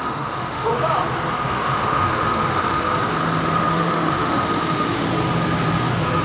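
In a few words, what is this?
engine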